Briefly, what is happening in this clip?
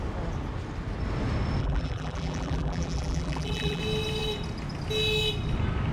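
Town road traffic heard from a moving bicycle: a steady low rumble of passing vehicles, with horns beeping several times.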